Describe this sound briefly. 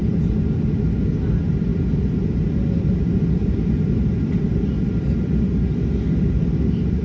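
Inside the cabin of a Boeing 737-800 taxiing: a steady low rumble from the CFM56 engines at idle and the rolling airframe, with faint steady whine tones above it.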